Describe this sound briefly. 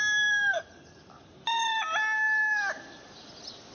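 Roosters crowing.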